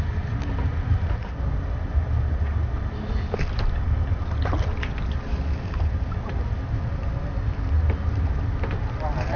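A steady low rumble with a few faint clicks around the middle.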